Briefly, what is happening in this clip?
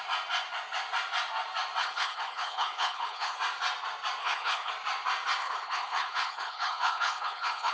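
A pair of MTH model steam locomotives running with their built-in sound systems: a steady, quick rhythm of steam chuffs with hiss. The sound is thin, with no deep bass.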